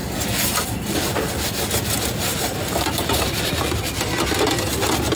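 Metal pizza peel scraping and knocking against the brick floor of a wood-fired oven: a few short scrapes about halfway through and again near the end, over a steady low background noise.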